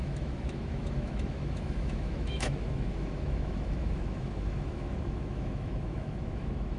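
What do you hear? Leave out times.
A car driving on a wet road: a steady engine and road rumble with tyre hiss from the wet asphalt.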